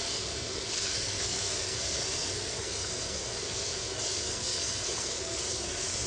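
Food sizzling in a hot frying pan over a steady low rumble. The sizzle grows louder about a second in.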